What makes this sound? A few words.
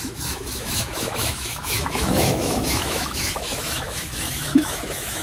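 scrubbing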